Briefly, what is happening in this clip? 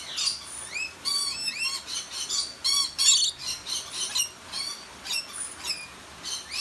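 A group of lorikeets screeching and chattering, with many short, shrill calls following one another in quick succession.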